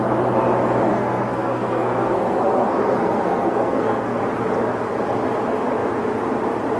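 Steady distant engine drone with a low hum, holding a fairly even level throughout.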